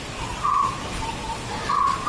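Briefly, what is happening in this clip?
A bird calling faintly.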